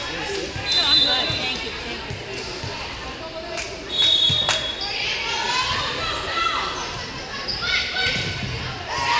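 A volleyball thudding on a hardwood gym floor several times as the server bounces it, with short, high whistle blasts from the referee, then the serve and rally as voices call out across a large, echoing gymnasium.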